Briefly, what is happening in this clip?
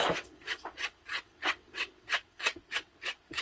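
Keyed drill chuck on a Makita 8410BV drill being opened by hand: scattered faint metallic clicks and taps as the chuck key is fitted and turned.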